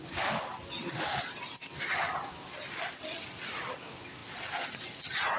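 Hands crunching, scooping and pouring a dusty, gritty sand-cement mix with small white stones: a run of irregular grainy crunches and trickles, with sharp clicks from the stones.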